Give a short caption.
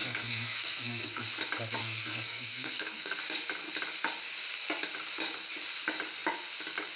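Shallots, garlic, ginger and fresh tomato pieces sizzling in hot oil in a pan, stirred with a spatula that scrapes and taps against the pan many times.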